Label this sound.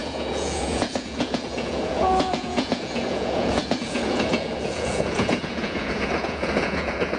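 train horn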